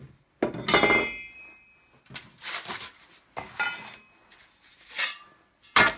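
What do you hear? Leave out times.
Steel stovepipe sections and a sheet-metal plate being handled and set down.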